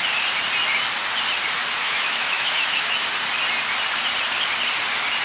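Steady hiss of rain, with faint wavering chirps scattered through it and a few light ticks.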